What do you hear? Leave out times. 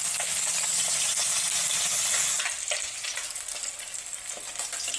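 Pieces of pohala fish frying in hot mustard oil in an aluminium kadhai.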